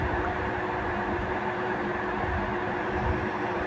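Steady room noise: an even hiss with a faint steady hum under it, unchanging throughout.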